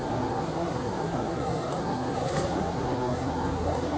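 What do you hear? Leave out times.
Steady hum of fans and electrical equipment: a constant low drone with a faint higher whine over it, and a couple of faint ticks.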